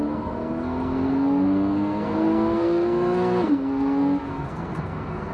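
Porsche 911 (991) Carrera 4's naturally aspirated flat-six with sport exhaust, heard from inside the cabin under hard acceleration: the note climbs steadily in pitch for about three and a half seconds, drops sharply, then gets quieter as the throttle eases.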